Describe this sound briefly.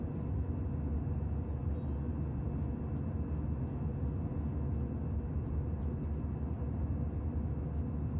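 Steady drone of an airliner in cruise heard from inside the passenger cabin: engine and airflow noise, even and unbroken, with a deep low end and a few faint steady tones.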